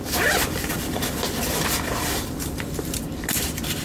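Zipper on the front pocket of a Speck AftPack backpack being pulled open in scratchy strokes, with one sharp click about three and a half seconds in.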